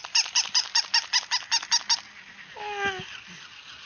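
Battery-operated toy puppy yapping: a rapid, even run of high squeaky yips, about seven a second, lasting about two seconds. About a second later comes one short call that falls in pitch.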